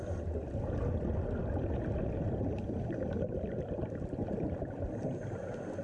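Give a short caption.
Scuba regulator breathing heard underwater, muffled through the camera's waterproof housing.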